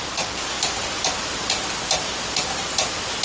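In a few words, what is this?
cuckoo clock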